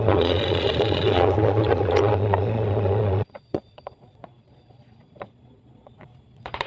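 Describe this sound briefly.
Electric drill running a 16 mm spade bit into a small hardwood block.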